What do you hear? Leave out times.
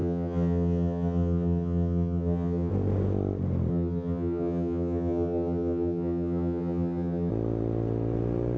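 Yamaha R15M's 155 cc single-cylinder engine running loud through an aftermarket full-system exhaust while being ridden. The engine note climbs and drops several times with short breaks.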